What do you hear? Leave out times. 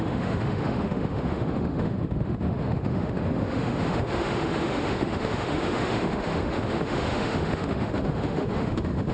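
Steady wind rushing over an action camera's microphone as a skier descends, mixed with the hiss of skis sliding over packed snow.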